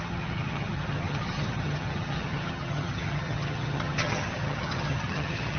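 Young macaque eating soft, ripe fruit: a few faint wet clicks and smacks over a steady low rumble.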